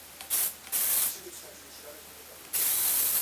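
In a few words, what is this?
toy motor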